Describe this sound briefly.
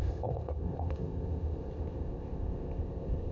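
Steady low rumble of a car driving, heard from inside the cabin: engine and tyre noise.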